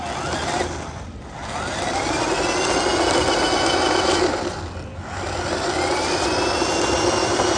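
Small DC motors of a wired cardboard RC car whirring as it drives, with the whine rising in pitch as the motors spin up. There is a short burst at the start, then two longer runs with a brief break about five seconds in.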